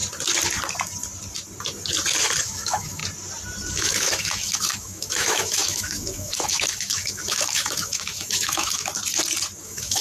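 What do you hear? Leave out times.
Hands squishing and sloshing through a watery red sand slurry in a plastic tub: a run of irregular wet squelches and splashes, close to the microphone.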